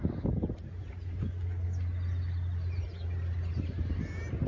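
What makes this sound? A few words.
wind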